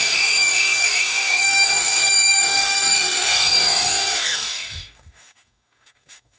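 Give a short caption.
Drill spinning a paddle mixer through drywall mud in a bucket, with a steady motor whine.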